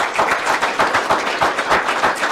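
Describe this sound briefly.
Audience applause: many people clapping at once, loud and steady.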